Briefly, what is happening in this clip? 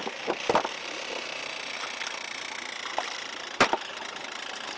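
Stones being laid one on another to build up a ditch embankment.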